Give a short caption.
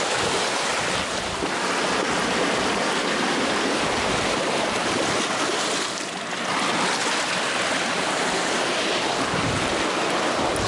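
Small Baltic Sea waves washing over stones and shingle at the water's edge, a steady hiss of moving water.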